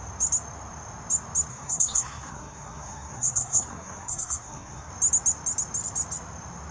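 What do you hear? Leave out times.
Crickets chirping in short, irregular clusters of high-pitched pulses over a steady high insect trill.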